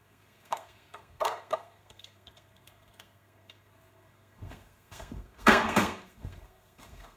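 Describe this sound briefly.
Plastic food processor bowl being handled, knocked and scraped out with a spatula into a mesh sieve.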